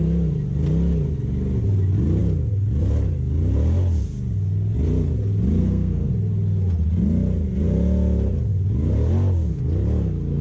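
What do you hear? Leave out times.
Polaris RZR side-by-side's engine heard from the cab, revving up and down over and over as the throttle is worked.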